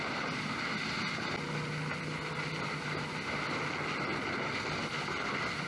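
A motor running steadily under wind noise on the microphone, with a low steady hum setting in about a second in.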